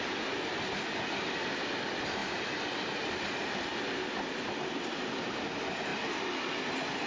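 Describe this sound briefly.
Container freight train's wagons rolling past at speed, close by: a loud, steady rumble of wheels on rails with clickety-clack.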